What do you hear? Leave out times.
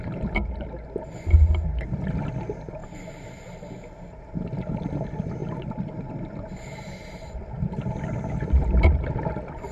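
Scuba regulator breathing heard underwater.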